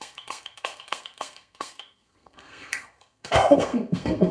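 Hand pump mister spraying aftershave in a rapid series of short hissing sprays, about three a second, during the first two seconds. About three and a half seconds in, a loud burst of coughing follows.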